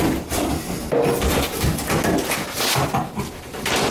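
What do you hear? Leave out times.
Multi-tool scraper gouging and prying drywall and caulk off a bathtub's flange: repeated irregular scraping, crunching and tearing strokes, with brief pauses between bursts.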